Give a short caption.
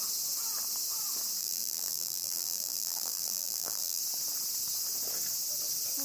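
Summer cicadas in the forest trees, droning in a loud, steady, high-pitched chorus that does not let up.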